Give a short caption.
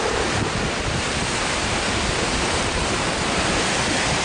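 Ocean surf breaking and washing in over rocks at the shoreline, a steady loud rush, mixed with wind buffeting the microphone.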